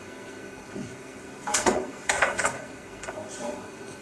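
A few sharp knocks or clacks, one loud one just under two seconds in and a quick run of three or four about half a second later, over a steady low hum.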